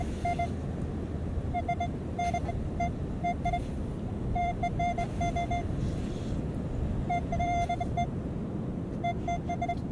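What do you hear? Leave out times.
Metal detector beeping on a buried target read at about four inches deep: short beeps at one steady mid pitch, in clusters of two to five.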